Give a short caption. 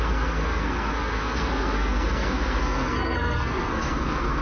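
Steady outdoor background rumble and hiss.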